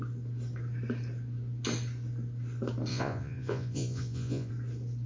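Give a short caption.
Poodle puppy chewing a Kong Squeezz Crackle Bone.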